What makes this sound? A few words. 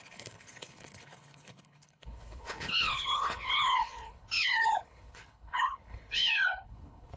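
cat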